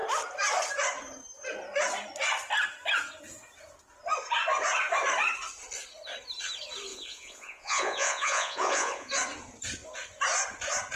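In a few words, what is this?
dog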